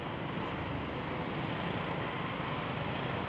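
Steady riding noise of a motorcycle moving slowly through city traffic: the engine running with road and wind noise, even and unbroken throughout.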